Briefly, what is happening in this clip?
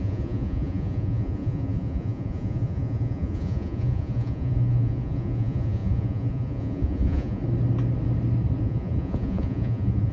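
Airbus A321's jet engines heard from inside the cabin.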